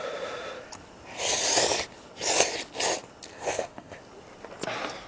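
Hot ramen noodles being slurped off chopsticks: several short, hissing slurps, the longest about a second in.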